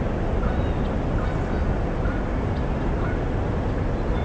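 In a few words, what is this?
bird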